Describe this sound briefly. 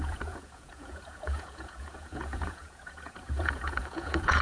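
Water splashing and rushing against the hull of a small wooden sailing dinghy under way, with wind buffeting the microphone in irregular gusts.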